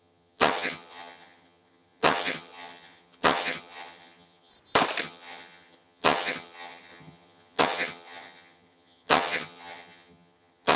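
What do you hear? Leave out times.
Taurus 1911 Commander .45 ACP pistol firing.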